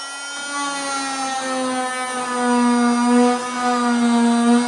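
Corded oscillating multi-tool with a triangular sanding pad running steadily against the edge of a wooden cupboard door, a steady buzzing whine that gets gradually louder. It is taking down the door's edge where it rubs against the frame.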